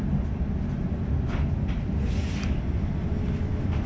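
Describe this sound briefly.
A Sydney suburban electric train running along the track: a steady low rumble of wheels and carriage.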